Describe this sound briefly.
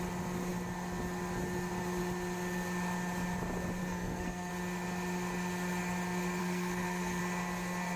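A ferry's engines and machinery running as a steady drone, with a deep hum and a higher tone held constant under a low rumble.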